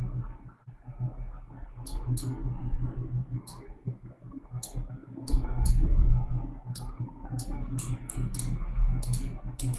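Computer mouse clicks over a steady low hum. There are a few single clicks at first, and they come faster, some in quick pairs, from about six and a half seconds in.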